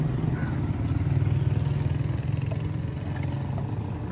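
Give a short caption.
Steady low hum of street traffic and motorcycle engines.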